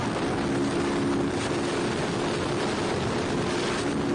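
Honda motorcycle engine running hard and steady at highway speed, around 130–140 km/h, with a constant drone under heavy wind rush on the microphone.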